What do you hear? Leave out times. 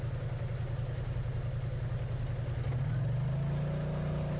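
BMW maxi-scooter engine idling steadily while stopped.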